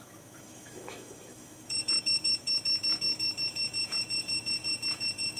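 Dog fence collar receiver (Dogtrace D-Fence 1001) sounding its warning tone: rapid high-pitched beeping, about six beeps a second, starting about one and a half seconds in. The collar has entered the fence's warning zone and gives only beeps, with no correction pulse.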